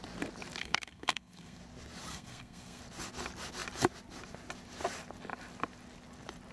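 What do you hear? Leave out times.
Knife cutting up a raw whole chicken on a wooden cutting board: scraping, sawing strokes through skin and joints, with scattered sharp knocks.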